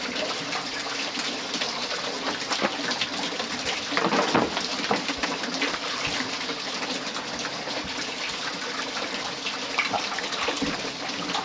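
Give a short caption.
Steady rush of running water, with small clicks and snaps from green vegetable stems being trimmed and snapped by hand.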